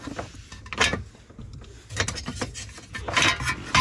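Ratchet wrench with an 8 mm socket clicking as it backs out small screws, with metal-on-metal clinks from the socket and a sheet-metal shield under the steering column. The clicks come in short irregular runs, one about a second in and more from about two seconds on.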